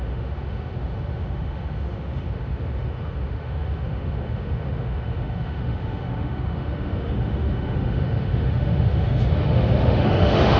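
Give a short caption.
Embraer 190 jet's twin turbofan engines at takeoff power.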